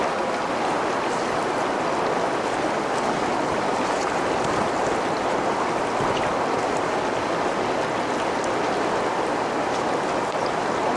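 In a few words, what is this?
river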